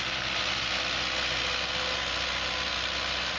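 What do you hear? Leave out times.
Fiat 640 tractor's four-cylinder diesel engine running steadily under load as it pulls a cultivator through the soil.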